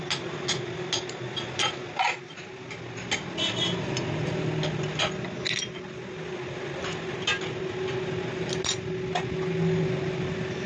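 Sharp metallic clinks and knocks at irregular intervals, from a chuck key and tools working the steel chucks of a grinding machine as a crankshaft is clamped. A steady machine hum runs under them.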